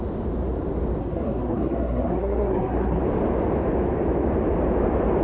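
Desert wind blowing, a steady low rushing that slowly grows louder.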